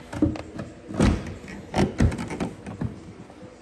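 Several sharp clunks and knocks, four or five spread over a few seconds, from the panels and latches of a BMW E36 convertible top being worked toward closed.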